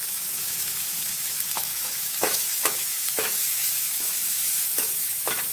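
Onion-tomato masala sizzling steadily in hot oil in a metal kadai as chilli powder is stirred in. A perforated metal spatula knocks and scrapes against the pan several times in the second half.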